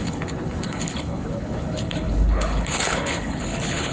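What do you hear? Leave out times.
Plastic bubble-wrap mailer crinkling and rustling softly as hands handle it and pull it open, with a few scattered sharp crackles.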